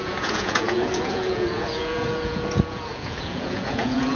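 Cattle in crowded pens mooing, several overlapping calls at different pitches, one held for over a second in the middle and another starting near the end. A single sharp knock comes a little before three seconds in.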